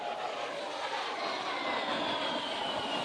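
A-10 Thunderbolt II jet flying overhead, its twin turbofan engines giving a steady rushing noise with a high whine that slowly drops in pitch in the second half.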